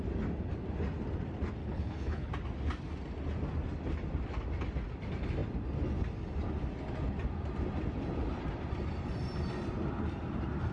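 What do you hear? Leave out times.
Freight train cars rolling steadily past close by, steel wheels clacking over the rail joints.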